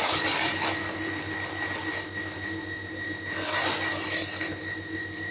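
Packaging rustling and crinkling as a stubborn parcel bag is pulled and worked open by hand, in irregular bursts near the start and again about four seconds in.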